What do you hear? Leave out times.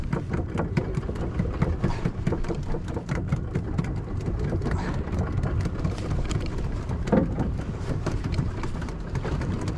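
Steady low rumble and wash of wind and water around a small fishing boat at sea, with scattered light knocks.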